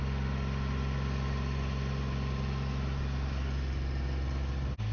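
Kubota utility vehicle's engine running steadily as it drives along, heard from on board. About five seconds in there is a brief dropout, after which the engine hum carries on at a different pitch.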